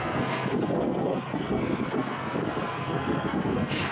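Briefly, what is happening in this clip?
Jet engines of a Boeing 737 on the runway, heard as a low, steady rumble that wavers in strength, mixed with wind on the microphone.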